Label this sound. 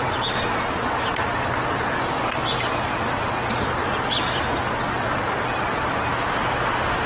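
snow plow train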